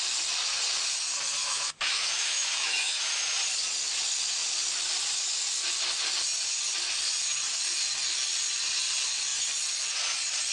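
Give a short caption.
Angle grinder grinding a steel wagon spring clamped in a vise, a steady loud grinding of disc on metal.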